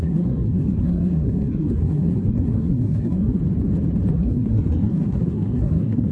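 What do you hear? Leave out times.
Boeing 737-800 cabin noise at takeoff: its CFM56-7B turbofans run at takeoff thrust, a loud, steady low rumble, heard from a rear window seat during the takeoff roll and liftoff.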